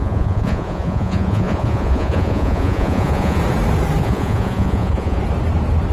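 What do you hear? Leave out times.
Buses and traffic running close by: a steady low engine rumble that swells and eases.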